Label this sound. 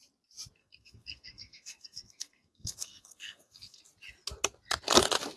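leaves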